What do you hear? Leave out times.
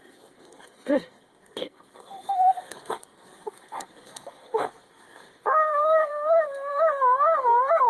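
German Shepherd biting at a fallen tree branch: scattered cracks and snaps of wood under its teeth.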